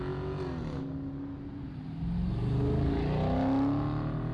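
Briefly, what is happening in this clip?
Cars accelerating hard past the camera as they leave a car meet, engines revving up through the gears.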